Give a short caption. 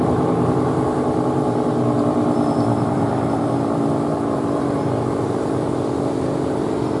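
Federal Signal 2T22 two-tone outdoor warning siren winding down.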